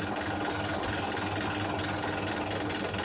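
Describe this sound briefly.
Ozito DP-350U 350-watt bench drill press running, its motor humming steadily.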